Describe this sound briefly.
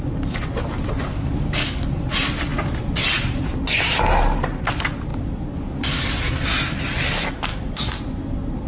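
Hands handling a chef knife and its packaging: light clicks and knocks.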